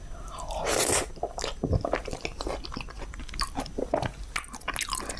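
Close-miked eating of a handful of dal, rice and pickle: the mouthful taken about a second in, then chewing with many short wet mouth clicks.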